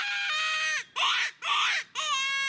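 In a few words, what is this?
predator call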